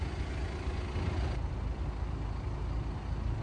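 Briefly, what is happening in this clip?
Jeep Wrangler's MultiJet II diesel engine idling: a steady low rumble that runs on unchanged, with a faint steady hum above it for part of the time.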